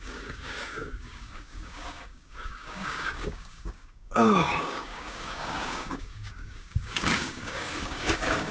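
A caver's effort sounds while climbing down a narrow rock crevice. About four and a half seconds in there is a loud grunt that falls in pitch, and around it his clothing, hands and boots scuff and knock against the rock.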